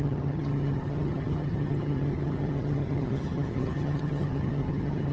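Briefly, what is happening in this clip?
Airbus A330-300 cabin noise on the ground before takeoff.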